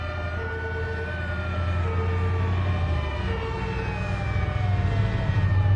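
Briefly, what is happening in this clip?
Fire engine sirens from a convoy of passing fire trucks.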